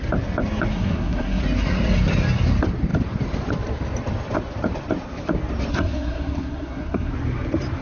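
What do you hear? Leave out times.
Steady rumble of passing road traffic.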